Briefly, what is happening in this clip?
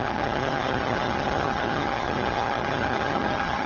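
Tractor engine sound.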